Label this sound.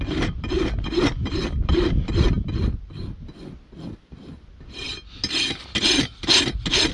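hoof rasp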